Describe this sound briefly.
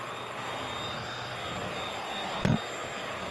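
Bissell 3-in-1 stick vacuum running steadily with a high motor whine while it sweeps up shredded paper.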